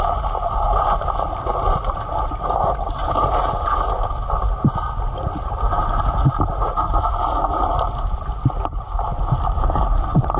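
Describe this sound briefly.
Underwater sound picked up through an action camera's waterproof housing on a speargun: a steady, muffled rush of water.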